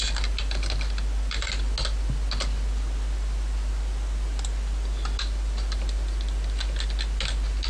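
Computer keyboard typing in quick bursts of keystrokes, with a pause of a second or two about halfway before a few single taps and a final flurry. A steady low hum runs underneath.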